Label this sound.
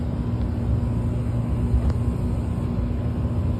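background noise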